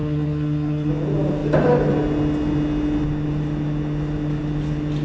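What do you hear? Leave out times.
Steady machine hum from the shake-table test rig, with scattered light knocks and clicks as the furniture is secured.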